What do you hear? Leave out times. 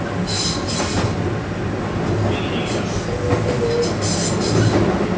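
Shizuoka Railway 1000 series electric train running, heard from inside the car: a steady low rumble of motors and wheels on the rails, with irregular short sharp clicks.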